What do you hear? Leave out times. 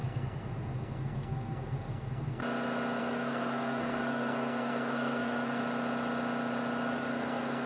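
Volvo crawler excavator at work with a sorting grapple.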